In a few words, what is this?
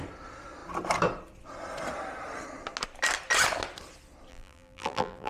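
impact wrench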